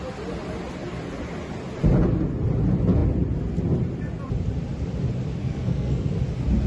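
Heavy rain falling steadily. About two seconds in, a loud low rumble sets in under the rain and continues.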